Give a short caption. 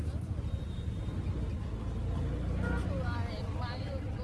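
Auto-rickshaw riding through street traffic: a loud, steady low engine and road rumble heard from inside the cabin.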